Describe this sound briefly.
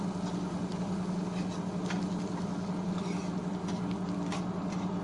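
Chopped onions and cumin seeds frying in oil in a nonstick pan: a sizzle with scattered crackles and occasional spatula stirring, over a steady low hum.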